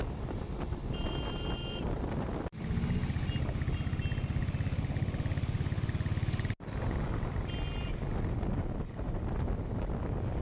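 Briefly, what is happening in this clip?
Steady, loud vehicle engine and road noise, broken by three abrupt cuts.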